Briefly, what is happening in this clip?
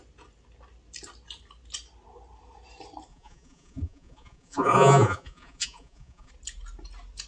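Close mouth noises of a person eating: chewing with quick wet clicks and smacks.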